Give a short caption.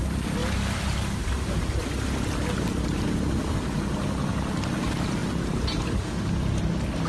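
Water lapping at the shoreline while a boat's engine runs on the harbour.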